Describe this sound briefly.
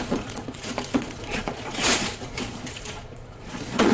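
Clear plastic bag crinkling and rustling in irregular bursts as it is worked loose and pulled off a large radio-controlled truck.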